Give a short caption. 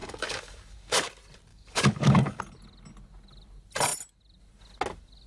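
Wooden chest being unlocked and its lid opened.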